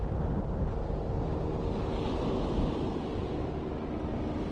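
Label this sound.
airplane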